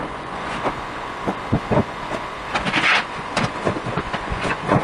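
Furniture being handled and moved in a room: a few scattered light knocks and bumps, with one louder scraping rustle lasting about half a second near the middle.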